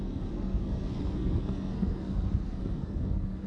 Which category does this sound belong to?
Sound effects > Natural elements and explosions